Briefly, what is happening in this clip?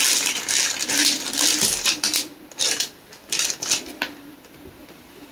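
Plastic packaging bags crinkling and rustling as a hand handles them.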